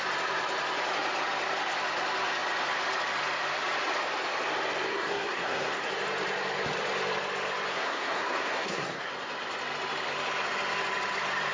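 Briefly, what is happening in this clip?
Trabant 601's freshly overhauled two-cylinder two-stroke engine running steadily at idle.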